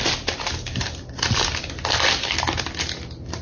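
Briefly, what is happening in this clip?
Foil wrapper of a Pokémon Sword and Shield booster pack crinkling in the hands and being torn open. The crackle comes in spurts.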